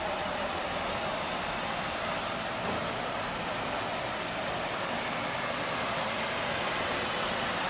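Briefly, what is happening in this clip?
Steady, even hiss of a room air conditioner running.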